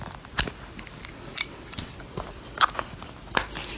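Sharp clicks of bronzer compacts being handled and snapped open, their hinged mirror lids unlatching, about five separate clicks over a few seconds, the loudest near the end.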